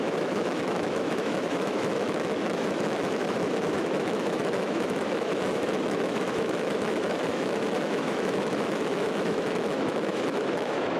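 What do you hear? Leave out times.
Fireworks crackling in a dense, unbroken barrage, so many small crackers going off together that no single bang stands out.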